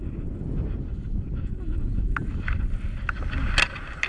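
Wind rumbling on the microphone of a tandem paraglider flying low over a grassy slope, with a few sharp clicks from about halfway. Near the end comes a loud scraping knock as the harness touches down on the grass.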